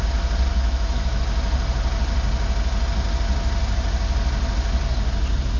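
Mercedes G63's twin-turbo V8 idling steadily: a constant low rumble with a faint steady hum above it.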